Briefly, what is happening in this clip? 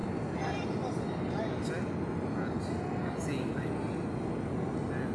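Steady airliner cabin noise in flight: an even, loud rumble of engines and rushing air, with a few faint clicks over it.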